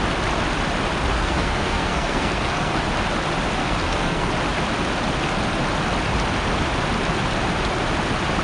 양재천, 장마철 비온 뒤 물이 불었을 때의 소리.
Yangjaecheon Stream, monsoon season. flowing water